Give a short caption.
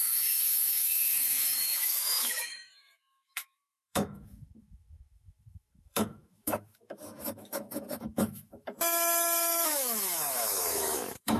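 Woodworking power tool and hand blows on timber.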